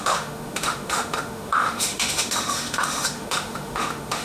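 A spoon scraping and clinking against a measuring cup, scooping soft margarine out into a plastic mixing bowl. It goes as an uneven run of short clicks and scrapes, several a second.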